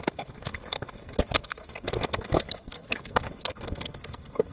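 Hand ratchet wrench clicking on the rear suspension bolts of a car: a run of quick, irregular metallic clicks.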